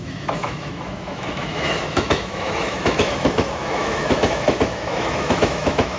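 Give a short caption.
JR East E233-series electric train passing close by, its wheels clacking over rail joints in a rapid run of clicks.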